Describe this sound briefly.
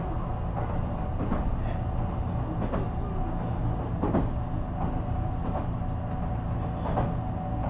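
JR East E129-series electric train car KuMoHa E128-114 running along the line.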